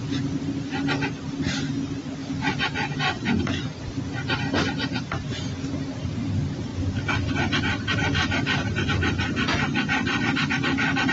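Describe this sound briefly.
Red Sharpie marker colouring on paper.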